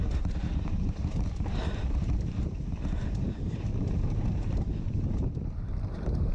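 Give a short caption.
Mountain bike riding fast down a gravel track: tyres rumbling over loose gravel and wind buffeting the camera microphone, with a few sharp knocks and rattles from the bike over bumps.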